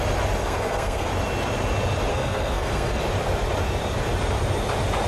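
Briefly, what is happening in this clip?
Subway train running through a tunnel: a steady loud rumble and hiss of wheels on rail.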